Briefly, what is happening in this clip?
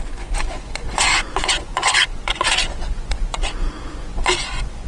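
Metal spoon scraping cooked rice out of a steel mess tin onto a steel plate: an irregular run of short scrapes and clinks of metal on metal.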